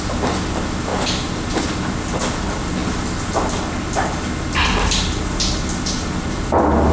Martin Buber St, Jerusalem - A Shelter at Bezalel Academy of Arts and Design
A Shelter at Bezalel Academy of Arts and Design.
Room tone, some quiet sounds.
March 2019